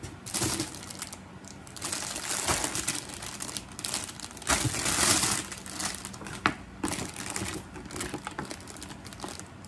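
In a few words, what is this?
plastic packaging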